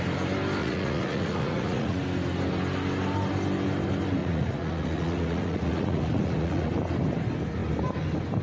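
A vehicle engine running while driving, with road and wind noise; its pitch climbs gradually and drops back about four seconds in.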